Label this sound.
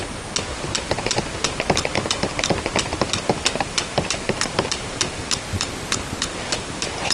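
knife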